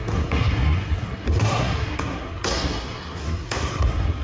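Badminton rally in a large, echoing hall: rackets strike the shuttlecock about once a second, each hit a sharp crack with a trailing echo. Players' footsteps thud on the wooden court floor underneath.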